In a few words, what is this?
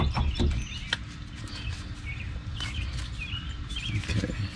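brake caliper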